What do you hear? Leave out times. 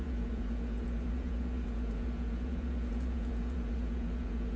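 Steady background hum, a constant low drone with a steady mid tone over it.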